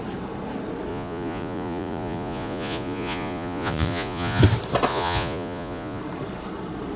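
Handling of painting materials on a work table: a few light clicks and taps, with a short scraping rustle a little past halfway, over faint room hiss.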